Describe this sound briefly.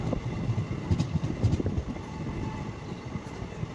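Passenger train running along the track, heard from aboard a coach.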